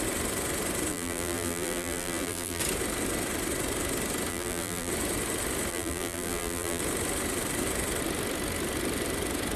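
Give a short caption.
Film projector running steadily.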